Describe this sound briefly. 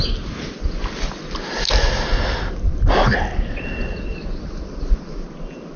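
Wind buffeting the microphone in uneven low gusts.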